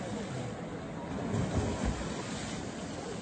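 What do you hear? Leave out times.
Steady rushing of river water at a weir.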